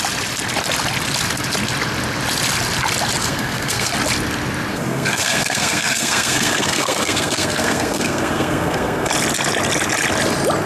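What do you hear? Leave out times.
Hooked skipjack herring splashing at the water's surface as it jumps and shakes on the line, in several bursts, over a steady low hum.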